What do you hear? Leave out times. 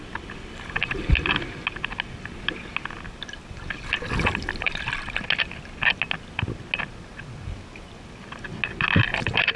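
Underwater sound picked up by a camera held just below the water surface.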